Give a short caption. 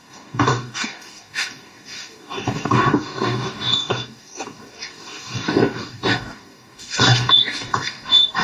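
Hand tools and small metal parts clinking and knocking against an orange juicer's plastic housing during reassembly: irregular clicks and taps.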